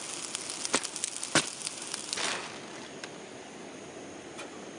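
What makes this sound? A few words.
charcoal fire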